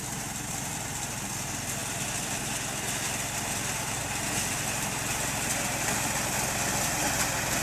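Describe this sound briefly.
Kisan Kraft KK-1201P walk-behind reaper's 5.7 HP four-stroke petrol engine running steadily as the machine cuts standing paddy.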